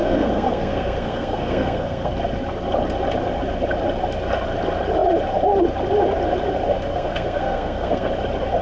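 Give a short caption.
Muffled underwater pool sound: a steady gurgling wash of water stirred by many swimmers overhead.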